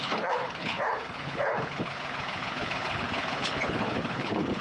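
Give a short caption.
Ford backhoe engine running steadily. Over it a German Shepherd barks in short bursts.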